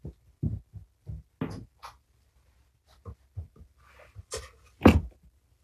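Scattered soft clicks and knocks from a kitten being handled in a lap, with a brief rustle and the loudest knock about five seconds in.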